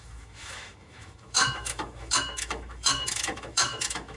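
Hand ratchet tightening a nut on a car's underbody brace: from about one and a half seconds in, a sharp metallic click with a short ring comes every ¾ second or so as the handle is worked back and forth.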